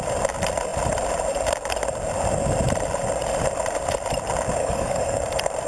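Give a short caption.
Mountain bike rolling fast down a rocky dirt singletrack, heard from a camera mounted on the bike: knobby tyre noise, a constant rattle from the bike over stones, and a heavy low rumble.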